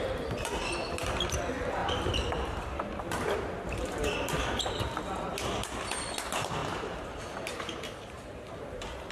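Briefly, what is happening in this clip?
Badminton rackets striking the shuttlecock in a rally, a run of sharp cracks, over a babble of voices, all echoing in a large sports hall.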